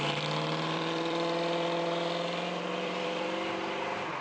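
1970 Plymouth Hemi 'Cuda's 426 Hemi V8 accelerating away through its four-speed manual. The exhaust note drops at a gear change right at the start, climbs steadily, then levels off and fades a little as the car pulls away. It cuts off suddenly near the end.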